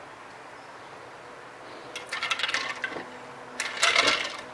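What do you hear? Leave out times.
A German Shepherd puppy nosing ice cubes in its dog bowl. For most of the time there is only a faint steady hiss with a few small ticks.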